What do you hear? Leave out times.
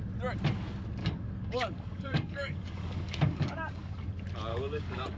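Steady low mechanical hum of an idling tow-vehicle engine.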